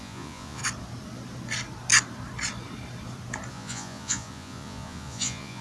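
Light, irregular clicks and taps of a utility-knife blade against the cut-open plastic correction pen and the hard table, the sharpest about two seconds in, over a steady low hum.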